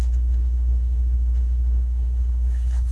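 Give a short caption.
A steady low hum throughout.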